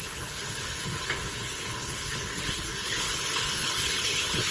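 Spiced onion-tomato masala sizzling in a Lodge cast iron mini wok just after water has been poured in, while a spatula stirs it through. There is one light tap about a second in, and the sizzle swells a little in the second half.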